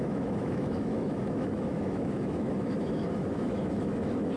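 Steady, loud cabin noise inside a passenger jet moving along a runway, mostly deep engine noise.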